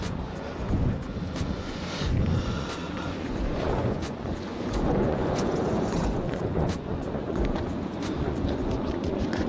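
Wind buffeting the microphone: an uneven, steady low rumble and hiss that swells and eases.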